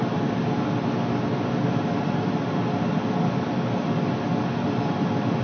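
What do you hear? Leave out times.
Steady, unbroken motor hum of the MDF Rose Engine Lathe 2.0's powered cutter running on the work, a fresh, shorter cutter head fitted.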